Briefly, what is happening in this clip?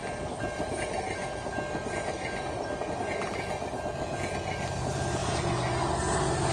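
GO Transit bilevel commuter train passing at speed, its wheels clattering over the rails.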